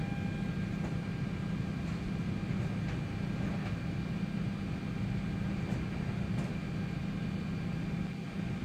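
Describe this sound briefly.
Steady hum of an airliner cabin's air-conditioning in a Boeing 787 parked at the gate, with a few faint clicks scattered through it.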